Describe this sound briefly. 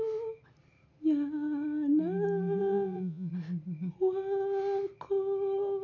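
A woman humming a slow, lullaby-like tune in short phrases of a few held notes, with pauses between phrases.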